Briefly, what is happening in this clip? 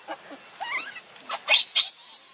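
Baby macaque crying: a run of short, high-pitched squeals and screams, some sliding up and down in pitch.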